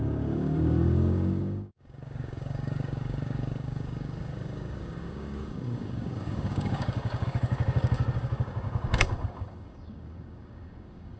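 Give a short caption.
Motorcycle engine running as the bike is ridden.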